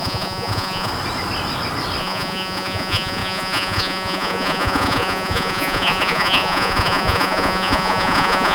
Birdsong, Traffic Sound
Zoom H2n MS +XY